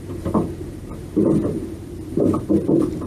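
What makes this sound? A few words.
boat hull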